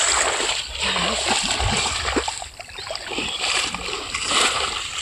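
Shallow water splashing and sloshing in irregular surges as feet wade and hands churn through a flooded rice paddy.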